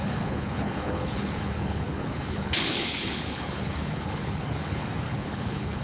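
A single sharp smack about three seconds in, with fainter knocks before and after, over a steady low hum and a faint high whine.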